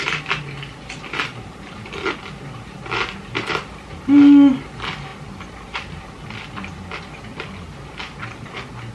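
Close-miked eating: chewing and mouth noises with small sharp clicks, and a short hummed "mm" of enjoyment about four seconds in.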